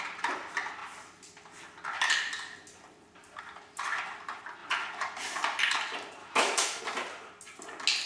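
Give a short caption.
Hard plastic dog treat-puzzle toys clattering and sliding on a tile floor as two Irish terriers nose at them, knocking the loose plastic pegs about: irregular rattling clicks and knocks, in busy spells with short lulls.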